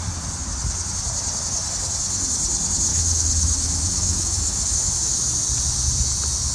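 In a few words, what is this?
insects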